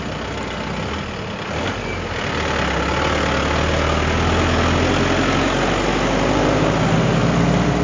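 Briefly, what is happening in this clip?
An engine running, its pitch rising and falling.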